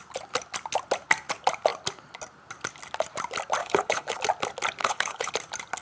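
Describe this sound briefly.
Eggs being beaten by hand in a glass bowl.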